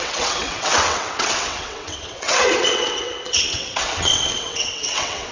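Badminton doubles rally: rackets hitting the shuttlecock and players' feet landing, with short high squeaks of court shoes on the hall floor.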